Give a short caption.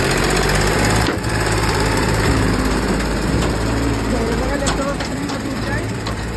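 Farmtrac Champion tractor's diesel engine working under load, pulling an empty steel trolley up out of a loose sand pit.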